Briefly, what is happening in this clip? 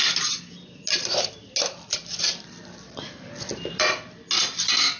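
A wooden masher pounds boiled jackfruit pieces in a metal pressure-cooker pot, crushing them.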